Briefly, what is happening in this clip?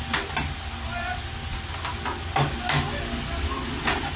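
Cleaver knocking on a plastic cutting board while chopping garlic cloves: about seven separate, irregularly spaced knocks.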